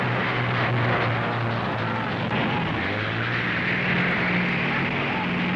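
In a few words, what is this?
speedboat engine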